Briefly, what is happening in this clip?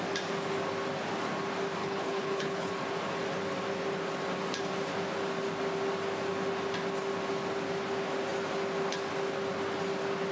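UV roller coating line for MDF panels running: a steady machine hum with one constant tone over a hiss, and a few faint clicks.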